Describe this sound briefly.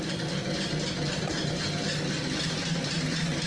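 Homemade two-stroke magnet engine prototype, a heavy stacked flywheel and crankshaft driven by a small electric motor, running steadily: a steady hum with a fast, even rattle from the mechanism.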